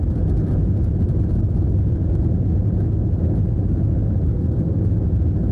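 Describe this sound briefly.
Airbus A321 jet engines spooling up to takeoff thrust, heard from inside the cabin.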